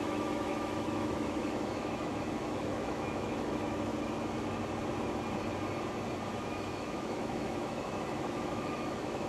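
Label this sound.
boat engine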